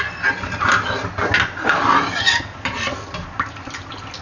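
A metal ladle stirring thin, watery masoor dal in an aluminium kadai, knocking against the pan several times, the sharpest knock near the end. In between, a ladleful of dal is lifted and poured back in with a liquid splash.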